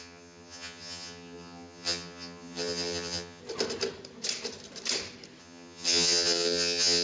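Irregular mechanical clicking and clacking over a faint low steady hum. The clicks are sparse at first and become much denser and louder about six seconds in.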